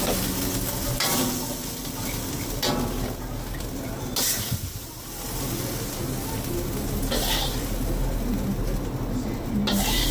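Sweet and sour shrimp, now cooked, sizzling in a pan while a utensil stirs it. Sharp clacks of the utensil against the pan come every one to three seconds.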